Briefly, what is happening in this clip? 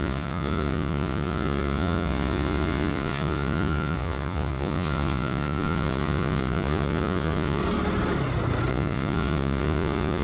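KTM RC sport bike's single-cylinder engine running under way on a dirt track. The revs climb and fall back again and again as the throttle opens and closes, over a steady rushing noise.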